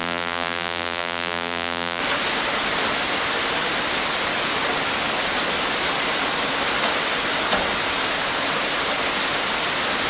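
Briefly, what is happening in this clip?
Steady rain falling: a dense, even hiss with a few louder drop hits here and there.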